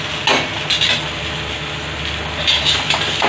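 A perforated steel skimmer scraping and clinking against an iron tawa as it is worked under a griddled tikka to lift it for flipping. One sharp metal clack about half a second in, then more scrapes and clicks near the end.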